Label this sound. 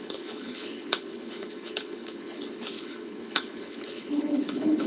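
stirring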